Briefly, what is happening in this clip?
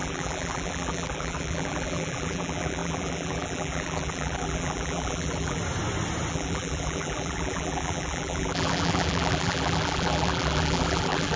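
Rain Vortex indoor waterfall.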